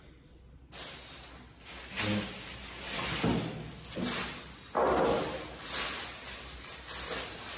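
Thin plastic shopping bag rustling and crinkling in bursts as groceries are pulled out of it, with one sharp, loud rustle or knock about four and a half seconds in.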